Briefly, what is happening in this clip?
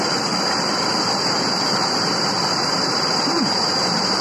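Steady rush of a shallow river flowing over rocks.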